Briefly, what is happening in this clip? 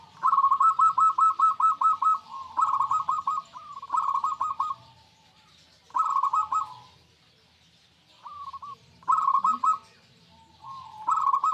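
Zebra dove (perkutut) singing: phrases of rapid staccato cooing notes repeated with short pauses.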